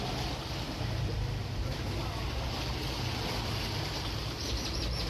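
Seaside ambience: small waves lapping at the shore under a steady low rumble, with a brief high chirping sound near the end.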